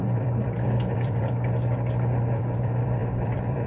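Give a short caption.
Steady low hum with running-water noise from aquarium equipment, with a few faint ticks.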